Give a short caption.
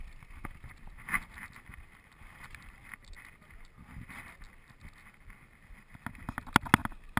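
Mountain bike descending fast on a rocky gravel trail, heard from a body-mounted camera: wind buffeting the microphone, tyres crunching over stones, and the bike and camera rattling with sharp knocks over bumps.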